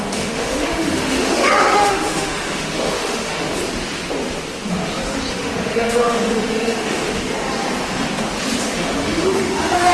Fête des Morts
Cimetière du Père Lachaise - Paris
Chambre funéraire du colombarium en sous-sol
Paris, France